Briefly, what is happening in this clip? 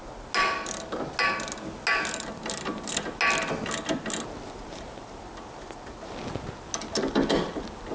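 Hand tools loosening a car's sway bar end link nut: ratchet clicks and metal-on-metal clinks of the wrench on the link, in scattered bursts with a short metallic ring.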